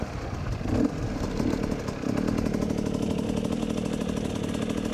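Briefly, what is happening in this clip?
Motorcycle engine running continuously under way.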